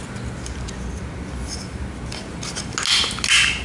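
Handling noise from a plastic and aluminium mini tripod/selfie stick being gripped and worked by hand: mostly faint for the first three seconds, then a short scraping rub about three seconds in as the stick is pulled to extend it.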